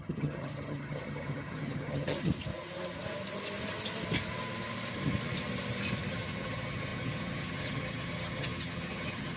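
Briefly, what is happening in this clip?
Kubota GL338 tractor's diesel engine running steadily under load, driving a rear-mounted flail mower through grass as it approaches.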